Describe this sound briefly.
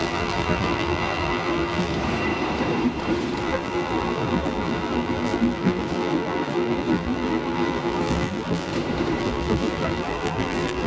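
Passenger coach of a 2016 INKA executive trainset running at speed, heard from inside the cabin: a steady rumble of wheels on rail, with occasional clicks over rail joints and a faint steady high tone.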